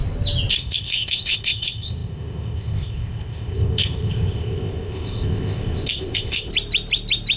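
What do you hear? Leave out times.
Bar-winged prinia (ciblek) singing.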